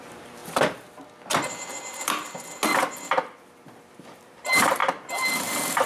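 Cloth rustling in several short bursts as white fabric is handled and positioned at the machine. About four and a half seconds in, an industrial sewing machine runs for about two seconds with a steady motor whine.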